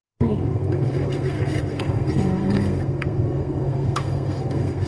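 Steady low hum of background noise with a few faint clicks and taps. It starts abruptly about half a second in, after dead silence.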